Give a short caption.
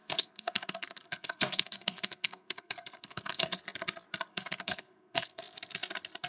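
Computer keyboard typed on rapidly: a dense stream of key clicks with a few brief pauses.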